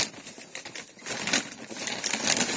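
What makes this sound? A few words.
bag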